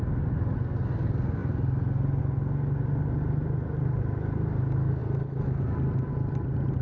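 Motorcycle engine running at a low, steady speed, heard from the rider's seat through a helmet-mounted microphone, with a rumble of wind and road noise.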